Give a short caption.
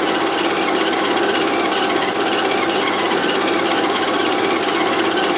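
Film projector running: a steady, rapid mechanical clatter from its motor and film-advance mechanism.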